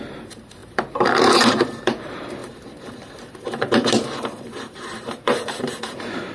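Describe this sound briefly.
Irregular metal clinks, taps and short scrapes as the parts of a bottom bracket facing tool (brass cutter, steel shaft, T-handle) are handled and fitted into a bicycle frame's bottom bracket shell.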